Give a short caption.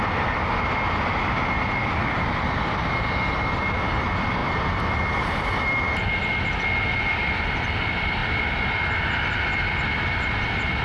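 Jet airliner engines running, heard from beside the airfield: a steady broad rumble with a constant high whine over it. The sound shifts abruptly several times, as one aircraft gives way to another.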